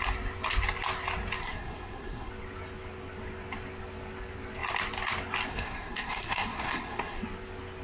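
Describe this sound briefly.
A 3x3 Rubik's cube being turned fast by hand: bursts of rapid plastic clicks as the layers snap round, broken by short pauses. A steady faint hum runs underneath.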